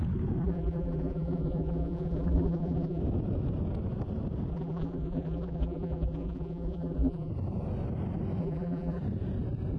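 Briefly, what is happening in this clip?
Inline four-cylinder engine of a 2004 Honda CBR1000RR Fireblade running through a Jardine titanium exhaust at a steady highway speed, with wind rushing over the microphone.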